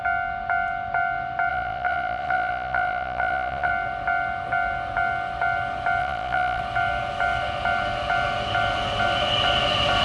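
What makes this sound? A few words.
level crossing bell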